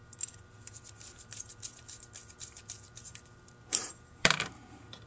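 Screwdriver working a small brass plug into a Holley 1904 carburetor float bowl casting: light metal clicks and scrapes, with two sharper clicks about three and a half seconds in.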